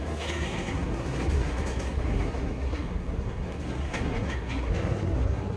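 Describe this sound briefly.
Freight cars of a train rolling past on the climb: a steady low rumble of wheels on rail.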